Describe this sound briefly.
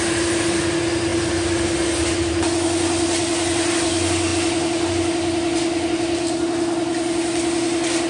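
A steady machine hum holding one pitch.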